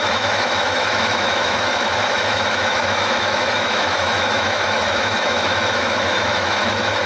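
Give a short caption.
Stainless steel stovetop kettle heating on the hob, the water inside giving a steady rumbling hiss as it works toward the boil.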